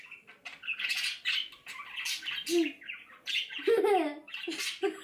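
Pet budgerigars chattering: a continuous run of short squawks and warbling chirps.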